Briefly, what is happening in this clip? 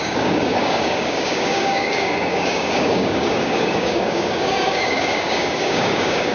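Railway carriage wheels rolling on the rails as the train is shunted onto a train ferry's rail deck: a steady rumble with faint high wheel squeals now and then and a few sharp clicks.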